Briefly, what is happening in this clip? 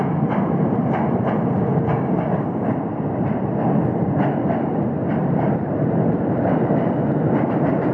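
Train running on rails.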